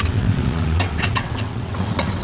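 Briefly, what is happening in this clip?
Rear wheel spun by hand off the ground, giving irregular light metallic clicks and rattles: a loose brake pad knocking in its caliper because its pad spring is bent.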